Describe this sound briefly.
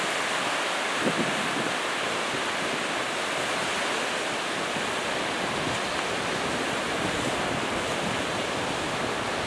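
Sea surf washing in over a sandy beach, a steady rush of breaking waves mixed with wind on the microphone.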